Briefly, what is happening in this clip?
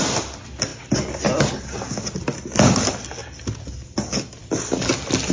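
A knife cutting plastic packing straps off a cardboard box while the box is handled: a run of clicks, knocks and cardboard rustling.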